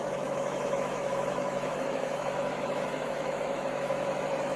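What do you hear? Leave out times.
Diesel engine of a JCB 4DX backhoe loader running steadily while it works.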